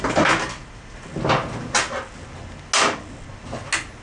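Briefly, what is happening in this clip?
Hammer blows on metal at an irregular pace, struck against a stubborn truck rear-differential carrier on a steel workbench. Between the strikes the heavy cast differential housing is shifted and turned over on the bench, clanking and scraping.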